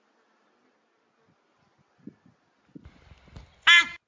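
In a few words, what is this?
fly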